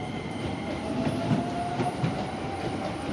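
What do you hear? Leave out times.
Keisei Line electric commuter train pulling away and running past, its motor whine rising in pitch as it picks up speed and its wheels clacking over the rail joints.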